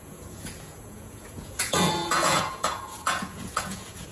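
A stainless steel bowl set down on a counter, then a metal box grater clanking against the inside of the steel bowl as a boiled potato is rubbed down it: a loud clank, then sharp knocks about two a second.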